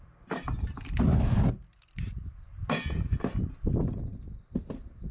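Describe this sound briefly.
Handling clatter: several bursts of stones shifting and clinking in a metal tin and a sheet of paper being handled.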